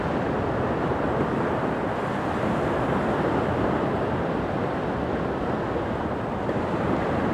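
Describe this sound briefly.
Surf breaking on a sandy beach.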